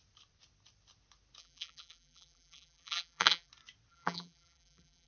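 A GoPro and its head-strap mount being taken apart by hand: a string of small plastic clicks and taps, with two or three louder scraping sounds a little over halfway through.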